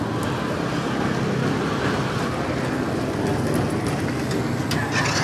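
Steady hiss of quails and sausages sizzling on a charcoal street-food grill, with a louder burst of hissing near the end, over general street noise.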